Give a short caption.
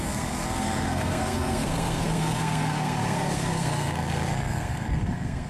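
Briggs & Stratton Animal single-cylinder four-stroke go-kart engine running hard, holding a steady high note.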